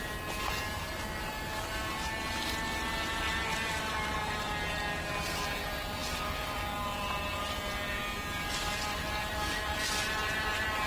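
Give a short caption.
High-pitched whine of a radio-controlled model speedboat's small electric motor running on the water, steady with its pitch wavering slightly as the throttle changes, with a few faint ticks.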